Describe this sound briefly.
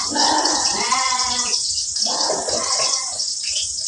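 Hot oil sizzling steadily in a wok as food fries.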